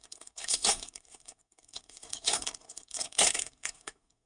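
Pokémon booster pack's foil wrapper being torn open and crinkled by hand, in a few short, sharp ripping bursts, the loudest about a second in.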